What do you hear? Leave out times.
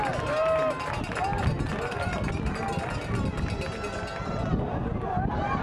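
Spectators at a football game: many voices talking and calling out at once, with no single clear talker.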